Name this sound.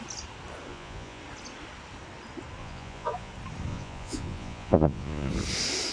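outdoor ambience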